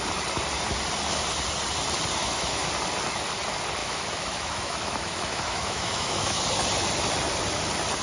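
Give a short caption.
Heavy downpour mixed with the spray of cars and vans driving through a flooded road, a loud, steady rushing.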